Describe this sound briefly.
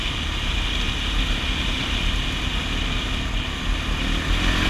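Kawasaki KFX400 ATV's single-cylinder four-stroke engine running on a dirt trail ride, under a steady loud hiss.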